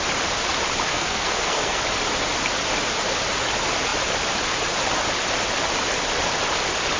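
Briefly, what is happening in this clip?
Steady rushing noise, even and unchanging, with no separate sounds standing out of it.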